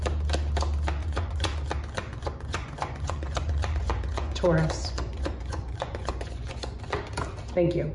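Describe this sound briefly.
A deck of round oracle cards being shuffled by hand.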